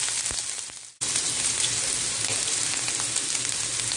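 Chopped garlic, cumin seeds and green chilli sizzling in hot oil in a frying pan: a steady crackling hiss with scattered sharp pops. The sizzle fades and cuts out briefly about a second in, then comes back abruptly.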